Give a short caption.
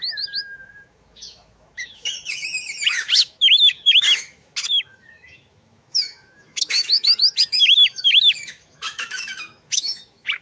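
Oriental magpie-robin singing in bursts of varied phrases: quick runs of sharp repeated notes and scratchy, busy passages.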